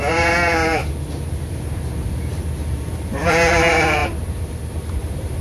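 An animal's bleat-like cry, given twice about three seconds apart, each call drawn out for under a second with a slight drop in pitch at the end.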